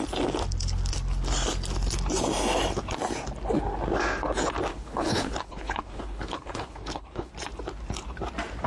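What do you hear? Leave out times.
Close-up eating of whole raw-marinated tiger prawns: shells cracking and crunching in many irregular sharp clicks, with wet chewing and biting.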